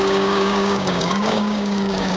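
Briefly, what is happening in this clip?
Citroën Saxo VTS rally car's engine at speed, heard from inside the cabin, holding a steady high note.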